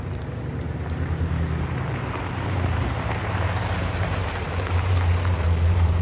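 Chevrolet Silverado 2500HD pickup rolling slowly up over wet gravel, its engine running low and steady and getting louder as it nears, with tyre noise on the gravel and rain falling.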